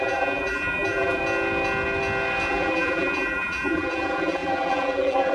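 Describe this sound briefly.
Horn of an approaching freight train blowing for the grade crossing.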